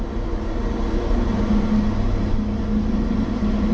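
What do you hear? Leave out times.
Manual metal-turning lathe running with its chuck spinning: a steady machine hum.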